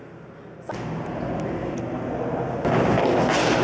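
A sudden thump about a second in, then louder knocks and clatter near the end, with a woman's exclamation.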